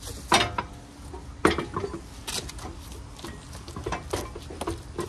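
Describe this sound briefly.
Irregular metallic clinks and knocks of a car wheel being fitted back onto the hub and its lug nuts handled, with a few louder clunks.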